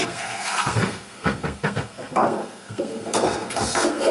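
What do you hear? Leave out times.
Fuel gauge sender unit being drawn out of the top of a stainless steel diesel tank: irregular rubbing and scraping with light knocks as the unit and its float rod are handled against the tank fitting and the surrounding plywood.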